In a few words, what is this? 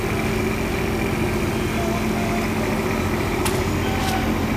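engine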